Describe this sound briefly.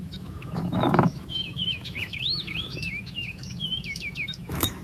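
Red-winged blackbirds calling, faint: a scatter of short whistled and chipped notes.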